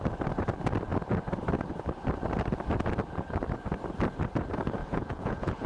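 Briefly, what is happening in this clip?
Passenger train running at speed on the Trans-Siberian line, heard from inside a carriage: wheels clicking and rumbling over the rails under a steady rush of wind over the microphone, with a faint steady high tone.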